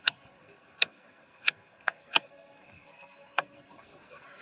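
Five sharp mechanical clicks at uneven intervals, roughly one every second or less, with a faint steady hum through the second half. This is a boat's spud-pole winch ratcheting as a spud is raised.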